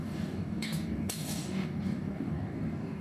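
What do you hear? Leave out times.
Gas forge burner running with a steady low rush, and over it a hammer striking hot steel held in tongs on an anvil.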